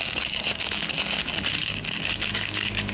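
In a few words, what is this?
motor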